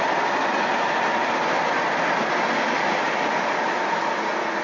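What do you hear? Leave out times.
Freight train wagons rolling past on the rails, a steady wheel-on-rail rumble and hiss with a faint ringing tone.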